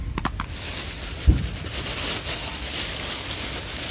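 Dry fallen leaves rustling and crunching as two Australian Shepherd puppies run and tumble through them, with a few small clicks near the start and a dull thump about one and a half seconds in.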